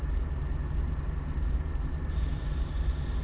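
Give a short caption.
Electric school bell ringing inside a glass bell jar, heard as a steady muffled rumble because most of the air has been pumped out.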